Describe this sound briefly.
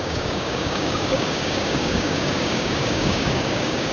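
Storm noise: a steady hiss of rain and wind.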